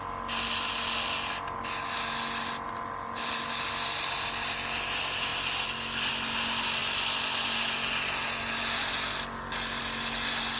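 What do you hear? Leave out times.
Suction pump drawing water and air through a suction tip held at the water surface of a Langmuir-Blodgett trough, aspirating dirt off the surface. It makes a continuous hissing suction noise over a low steady hum, cutting out briefly several times.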